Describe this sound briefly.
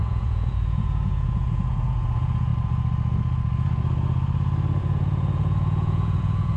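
Triumph motorcycle engine running under way, with wind rush on a chest-mounted microphone. It holds a steady pitch for most of the time.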